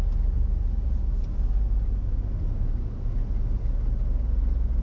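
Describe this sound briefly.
Peugeot 406 driving, a steady low road and engine rumble.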